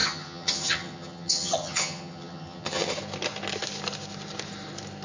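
Breaded cauliflower florets being stirred and tossed in a stainless steel mixing bowl: separate clinks and knocks against the metal, then a quicker run of small taps about two and a half seconds in.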